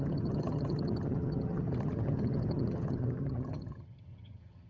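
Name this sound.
excavator engine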